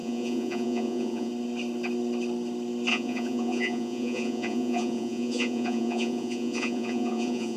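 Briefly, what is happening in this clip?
Home treadmill running with a steady motor hum, with light clicks scattered through it.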